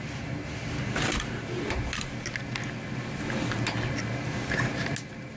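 Scattered light clicks and small knocks of handling, with several short sharp ticks through the middle, over a low steady room hum.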